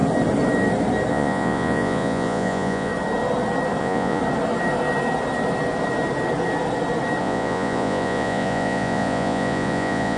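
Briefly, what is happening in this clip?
A regenerative side-channel vacuum blower on a CNC router is starting up.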